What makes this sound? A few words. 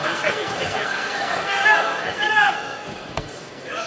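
boxing punches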